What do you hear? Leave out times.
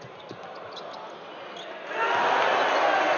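Basketball game action in an arena: the ball bouncing on the court with short sharp clicks of play.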